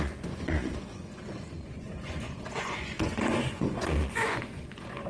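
Long latex modeling balloons being handled and twisted: a few short rubbing squeaks and bumps, the loudest about three and a half seconds in.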